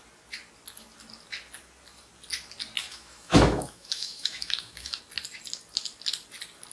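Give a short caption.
Two kittens eating soft weaning food from ceramic bowls: faint wet chewing and lapping, with many small clicks of mouths and teeth against the bowls.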